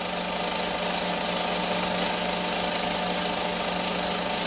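Steady mechanical hum and rattle of a running film projector, one even pitch with no changes.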